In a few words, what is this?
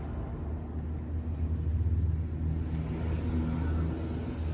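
vehicle engine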